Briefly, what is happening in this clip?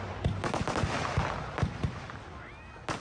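Röder 'Farbtastisch' consumer fireworks battery firing: sharp launch shots and star bursts in quick clusters, with a crackling hiss between them.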